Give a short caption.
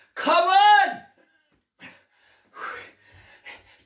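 A man's raised voice in a series of short loud shouts and exclamations during a workout.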